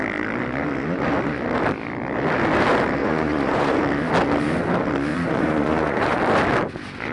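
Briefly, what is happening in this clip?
Honda motocross bike engine revving up and down as it is ridden hard over a dirt track, heard from a helmet-mounted camera with wind buffeting the microphone.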